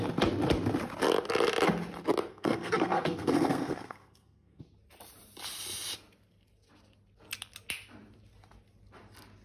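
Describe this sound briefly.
Balloon and slime being handled: a short rising squeak.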